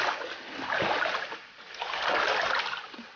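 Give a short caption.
Footsteps wading through a shallow creek.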